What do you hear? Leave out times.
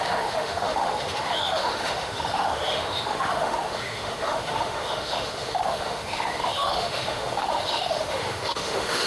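A large flock of common cranes calling together: a dense, unbroken chorus of many overlapping trumpeting calls.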